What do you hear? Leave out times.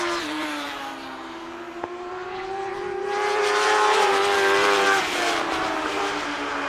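Motorcycles passing one after another at speed on a race circuit. Each engine note rises as the bike approaches and drops as it goes away.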